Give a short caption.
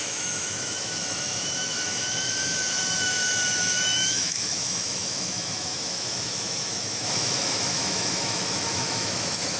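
CNC flatbed fabric cutting machine running.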